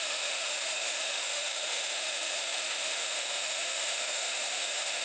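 Handheld embossing heat tool running on its high setting, blowing hot air: a steady, unchanging blowing noise.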